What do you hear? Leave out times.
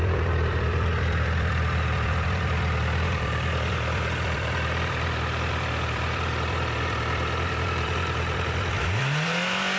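2010 Honda CBR1000RR inline-four engine idling steadily.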